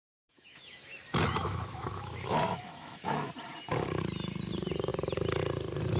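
Jaguar growling: a few loud short growls about a second apart, then a longer continuous growl from about four seconds in.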